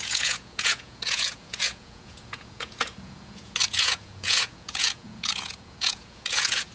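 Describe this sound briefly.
Metal putty knife scraping back and forth over rough asphalt, spreading and flattening wet crack filler into a driveway crack.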